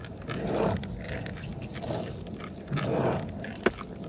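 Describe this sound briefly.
Skateboard rolling on wet asphalt.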